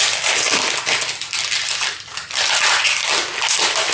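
Foil wrapper of a Modern Horizons Magic: The Gathering booster pack crinkling and crackling in the hands as it is torn open and pulled off the cards, in several rustling stretches.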